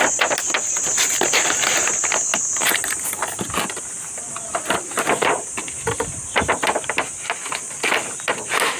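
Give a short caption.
A cardboard toy box being handled and opened: clicks, taps and rustles of the cardboard and its plastic window.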